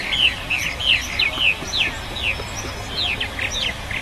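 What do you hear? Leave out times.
Songbirds chirping.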